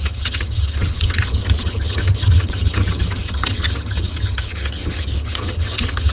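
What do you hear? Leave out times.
Hand sanding a knife part with fine sandpaper: a steady, faint scratching of repeated back-and-forth strokes.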